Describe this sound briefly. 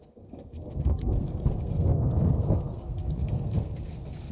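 Falling graupel (snow pellets) making a hiss of many small ticks, thinning to scattered ticks.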